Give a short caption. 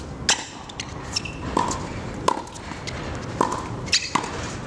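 Tennis balls being struck by racket strings and bouncing on a hard court.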